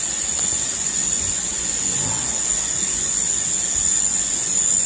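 Steady, high-pitched drone of insects over the even rush of running stream water.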